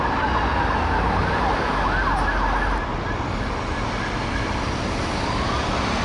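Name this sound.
police siren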